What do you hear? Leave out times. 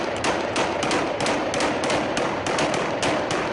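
Assault rifle gunfire.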